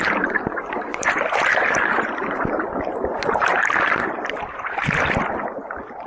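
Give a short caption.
Aquarium water bubbling and gurgling in uneven swells, with small splashes, from the air line of a sponge filter breaking at the surface.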